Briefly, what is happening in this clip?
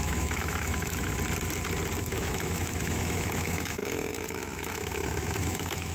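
Takeuchi compact track loader's diesel engine running steadily under load while its Atom Splitter screw cone bores into and splits sweet gum logs.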